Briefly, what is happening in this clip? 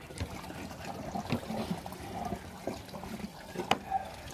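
Sea water lapping and sloshing against the side of a small fishing boat, with scattered light clicks and taps.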